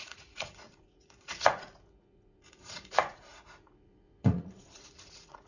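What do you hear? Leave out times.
Chef's knife slicing through a raw green cabbage on a wooden cutting board.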